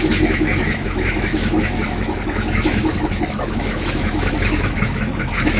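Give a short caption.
Steady low mechanical hum under a rushing, splashing water noise.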